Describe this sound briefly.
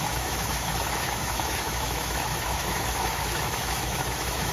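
Steady churning of water with a low, even hum underneath, typical of a koi pond's pump and water return running.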